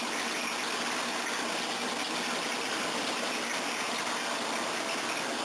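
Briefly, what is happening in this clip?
Steady rushing and splashing of water circulating in a saltwater reef aquarium.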